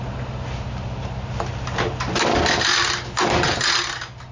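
Echo PB-2520 two-stroke handheld leaf blower being pull-started cold: two pulls on the recoil starter, each about a second of rope and cranking engine, starting about two seconds in, without the engine staying running. A steady low hum runs underneath.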